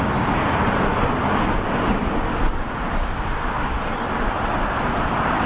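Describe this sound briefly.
Jet airliner engines at takeoff power.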